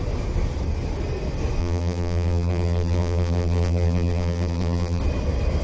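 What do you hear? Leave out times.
Freight train of boxcars, gondolas and covered hoppers rolling past: a steady rumble and rattle of steel wheels on the rails.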